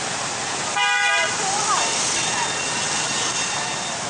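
Busy street traffic of motor scooters passing close by, with a vehicle horn beeping once for about half a second, about a second in, and voices in the background.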